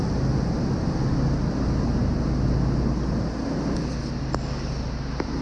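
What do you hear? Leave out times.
Speedboat engines running hard under way, a steady low drone, over rushing, churning water and wind buffeting the microphone.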